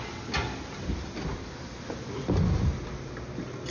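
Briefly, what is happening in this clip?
Metal clacks and knocks of a pan of burger patties being set on an oven's wire rack and the rack pushed in.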